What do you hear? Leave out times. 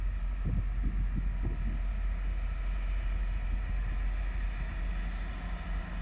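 Freightliner diesel freight locomotive running as it approaches and passes on the far track.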